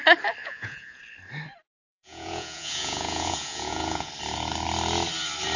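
A woman's laughter trails off in the first second. After a short hush, a grass trimmer (brush cutter) engine runs steadily from about two seconds in, its speed dipping and rising now and then.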